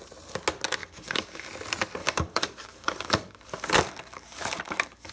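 Toy packaging being pried and torn open by hand: the plastic blister pack and cardboard backing give irregular crackles and sharp clicks, with a few short rips of tearing cardboard.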